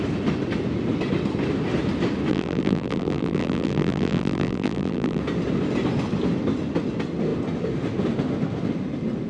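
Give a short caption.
Freight cars, open gondolas and boxcars, rolling steadily past, their steel wheels clicking and rattling over the track in a continuous rumble.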